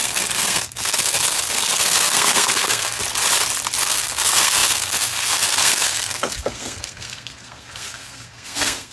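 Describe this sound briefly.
Paper and packaging being handled and crinkled.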